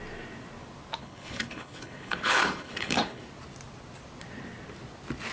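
Nail-stamping tools handled on a desk: a few light clicks and taps, then a short scrape about two and a half seconds in, with a softer second one just after, as the stamper and stamping plate are worked.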